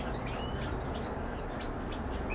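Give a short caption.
Bee-eaters giving short, scattered chirping calls, sometimes a few in quick succession, over a steady low hum.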